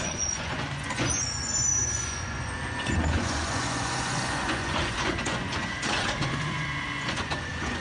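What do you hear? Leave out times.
A Peterbilt 320 automated side-loader garbage truck, running on compressed natural gas, working a recycling pickup.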